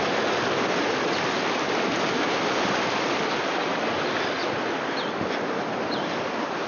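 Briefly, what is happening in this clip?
A river rushing in a steady, fairly loud wash of water noise. A bird's short high chirps come through now and then.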